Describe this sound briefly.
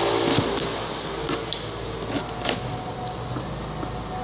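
Kitchen knife slicing pineapple into small pieces.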